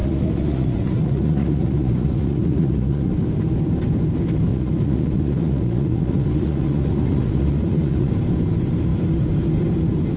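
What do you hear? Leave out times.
Boeing 777-300ER's GE90 jet engines heard from inside the cabin. They spool up.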